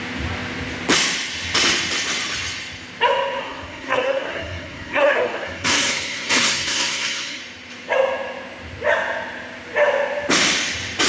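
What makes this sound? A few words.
dog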